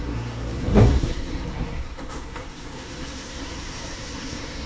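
Moscow metro train rumbling as it stands at a station, then its sliding doors bang open with one loud thump about half a second in. A couple of faint clicks follow, and near the end a high whine falls in pitch.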